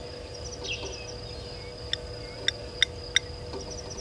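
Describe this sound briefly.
Morning bush ambience at a waterhole.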